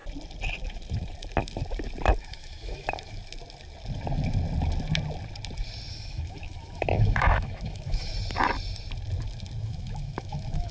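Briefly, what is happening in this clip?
Muffled underwater sound picked up by a diver's camera.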